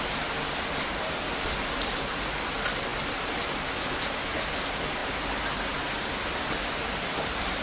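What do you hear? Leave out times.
Heavy rain pouring steadily, an even hiss with a few sharper drip ticks now and then.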